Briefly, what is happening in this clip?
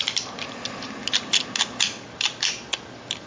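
A Master Lock speed dial padlock's directional dial being pushed quickly in sequence.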